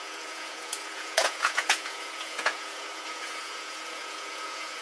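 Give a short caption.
Pork rib tips cooking in a pan: a steady sizzling hiss over a low steady hum.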